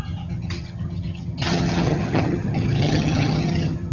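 An engine running low and steady, with a loud rushing noise for about a second starting about one and a half seconds in.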